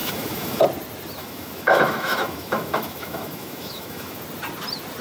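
Mostly quiet, broken by a few light knocks and clicks from a clamp being fitted to the top of a corrugated-metal shower wall panel; the loudest knock, about one and a half seconds in, rings briefly. Faint bird chirps come near the end.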